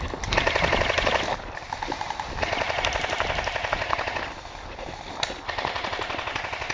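Airsoft automatic gun firing long bursts of rapid clicking shots, with short pauses between the bursts.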